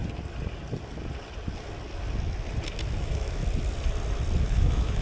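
Wind rumbling on the microphone of a bicycle being ridden along, a low steady noise that grows gradually louder.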